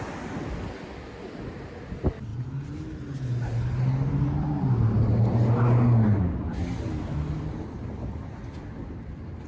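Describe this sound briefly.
City street traffic: engines of passing vehicles swelling and fading, one low drone dropping in pitch late on.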